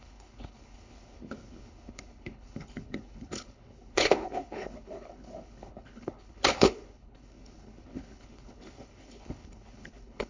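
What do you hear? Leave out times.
Scattered clicks and knocks of things being handled.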